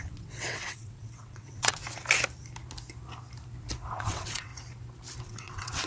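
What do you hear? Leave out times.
Close-up chewing and biting of a steak sub with a crunchy topping.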